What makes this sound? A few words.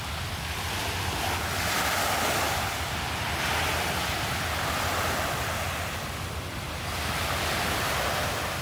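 ocean waves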